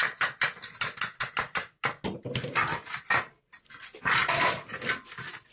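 Tin snips cutting through the galvanized sheet-steel wall of 50×50 cable trunking: quick crisp snips, about six a second, with a longer, denser cut about four seconds in, then stopping near the end.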